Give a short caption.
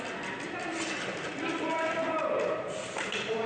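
Indistinct voices talking in a large hall, with a few faint clicks.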